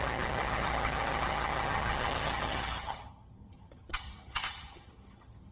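Renault diesel engine running at idle, freshly filled with new oil after a flush, with a rapid, even pulsing beat. About three seconds in it gives way to a faint low hum and a couple of light clicks.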